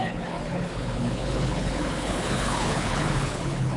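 Diesel engine of a Magirus aerial-ladder fire engine on a Mercedes-Benz chassis, driving past at close range with a steady low drone that grows a little louder near the end.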